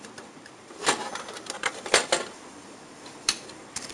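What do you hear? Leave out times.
Sharp, irregular plastic clicks and knocks from the casing and parts of an HP LaserJet P1102 laser printer being handled.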